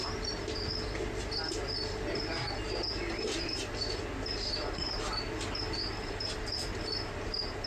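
A cricket chirping faintly, short chirps about twice a second, over a quiet room.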